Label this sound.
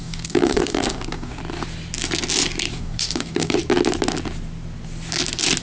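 dice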